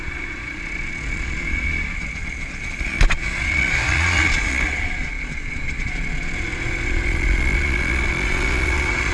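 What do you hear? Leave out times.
WSK 125's two-stroke single-cylinder engine, fitted with a Dellorto PHBG carburettor and CDI ignition, pulling away from a standstill and accelerating.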